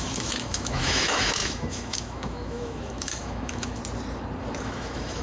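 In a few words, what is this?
handling noise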